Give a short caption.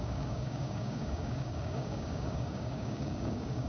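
Helicopter engine and rotors running steadily, heard loud from inside the passenger cabin in flight.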